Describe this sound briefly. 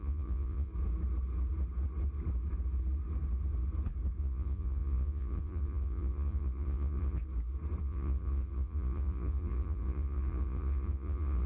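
Wind buffeting a handlebar-mounted camera's microphone while riding at speed: a loud, steady rumble with a faint, even hum above it.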